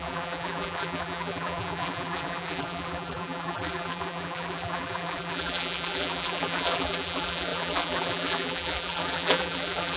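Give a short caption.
Pieces of fried pork and onions stir-fried in a wok: steady sizzling.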